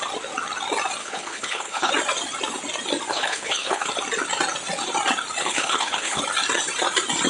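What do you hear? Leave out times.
Koshi River in high flood rushing through the barrage's open gates, mixed with heavy rain: a steady rushing roar of water that grows gradually louder.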